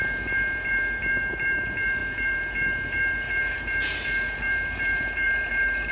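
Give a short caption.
Freight tank cars rolling past with wheels clacking over rail joints. After a cut, a level-crossing bell rings in a steady, regular pulse while a CN freight train led by SD70M-2 diesel locomotives approaches.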